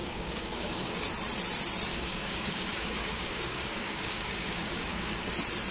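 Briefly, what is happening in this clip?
Gram-flour batter dropping through a perforated ladle into hot oil.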